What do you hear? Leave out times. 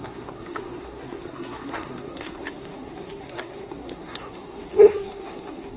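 Close-up eating sounds: glass noodles (japchae) slurped and chewed, with many small wet mouth clicks.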